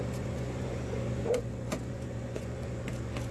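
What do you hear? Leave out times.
A steady low mechanical hum.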